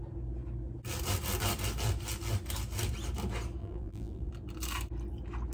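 Crust of a freshly baked loaf of rice bread crackling and scraping as it is handled and broken into. There is a quick run of scrapes starting about half a second in and lasting a couple of seconds, then a few light clicks near the end, over a steady low room hum.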